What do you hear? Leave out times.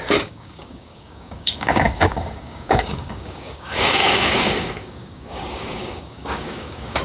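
Scattered metal clinks and rattles from the steel chains and bottle jack being shifted and realigned by hand.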